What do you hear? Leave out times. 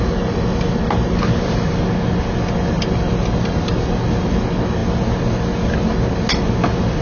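Hard plastic-and-metal clicks of a drone's folding carbon-fibre arm hinge as the arm is unlocked and swung down.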